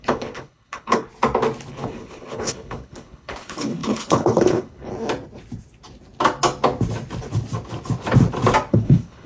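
Torx bit screwdriver backing out the screws that hold the power supply to an HP EliteDesk 800 G1's steel case: irregular scraping, ticks and clicks of the bit and screws on metal, in clusters about four, six and a half, and eight and a half seconds in.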